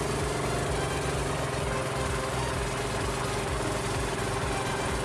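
Small boat engine running steadily, its pitch dropping a little about one and a half seconds in.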